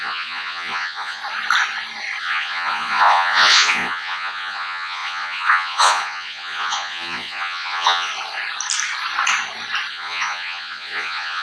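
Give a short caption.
Close-miked wet chewing of a soft-bun fried burger, with squishy, smacking mouth sounds and many short clicks.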